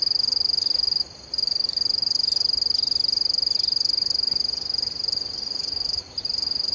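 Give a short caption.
A steady high-pitched insect drone.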